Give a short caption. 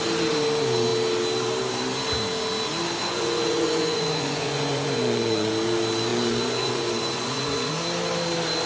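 Bagless upright vacuum cleaner running steadily as it is pushed back and forth over carpet: a constant motor whine.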